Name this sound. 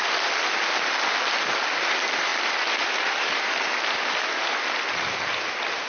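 applause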